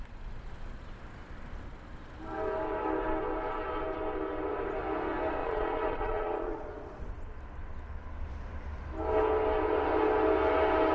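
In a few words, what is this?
train horn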